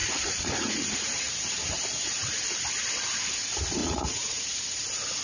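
A hiker's hands and boots scuff and scrape on rock while scrambling along a sloping boulder with a backpack on. There are a few soft scrapes early, then a sharper knock about three and a half seconds in, all over a steady high hiss.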